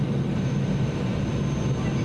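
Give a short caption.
A passenger ferry's engines droning steadily under way, with a rushing noise.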